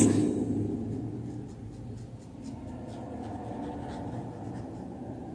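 Green felt-tip marker colouring on a paper textbook page: faint short strokes of the tip on the paper, about two or three a second.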